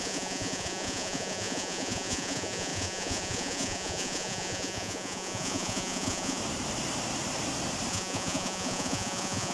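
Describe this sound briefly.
Steady rushing of river water over rocks in shallow rapids.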